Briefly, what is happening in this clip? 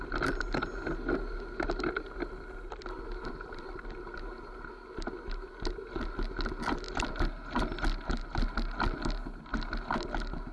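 Mountain bike descending a rough, rocky forest trail: a continuous irregular rattle and clatter of the bike and tyres over stones and roots, with a steady hum underneath.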